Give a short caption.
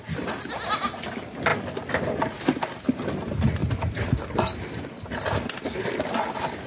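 Goat herd in a pen feeding on dried corn cobs from a metal tray: irregular knocks and clicks throughout.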